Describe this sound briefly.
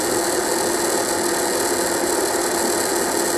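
Nesco food dehydrator's fan motor running steadily, a constant hum over the rush of moving air.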